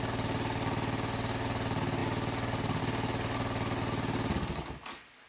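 Engine of a restored Linhai ATV idling steadily with an even firing rhythm, then dying away and stopping about four and a half seconds in.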